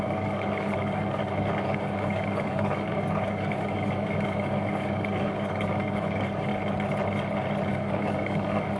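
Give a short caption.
Small metal lathe running at its slowest spindle speed under power feed while a scissor knurling tool rolls a knurl onto a thin rod: a steady mechanical hum with a fixed whine.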